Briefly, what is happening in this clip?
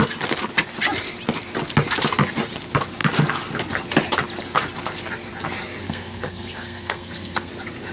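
Basketball bouncing on an asphalt driveway.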